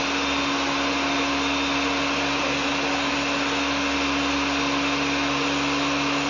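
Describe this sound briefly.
A few light knocks.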